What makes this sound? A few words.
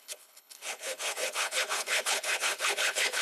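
saw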